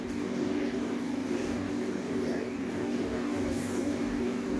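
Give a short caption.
A steady, low mechanical hum with a few constant tones.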